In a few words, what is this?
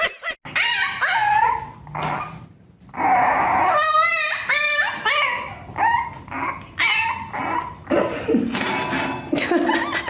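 dog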